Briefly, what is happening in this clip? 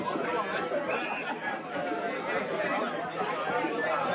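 Crowd chatter: many voices talking over one another in a steady babble, with no single voice standing out.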